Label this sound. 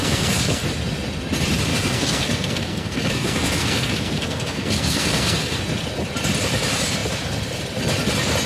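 freight train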